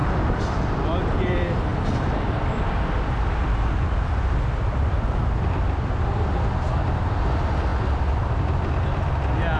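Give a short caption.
Steady wind and road noise from a camera mounted on a moving motorcycle, with the motorcycle running and city traffic around it.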